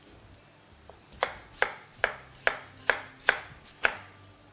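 Kitchen knife slicing a peeled potato into rounds on a plastic cutting board. After a pause of about a second and a half, the blade knocks sharply on the board seven times, roughly two to three a second.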